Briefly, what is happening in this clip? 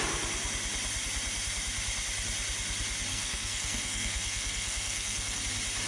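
1500 W handheld fiber laser welder at work: a loud, steady hiss over a low hum.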